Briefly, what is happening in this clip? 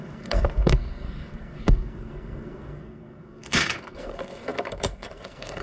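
Hand tools working on a motorcycle.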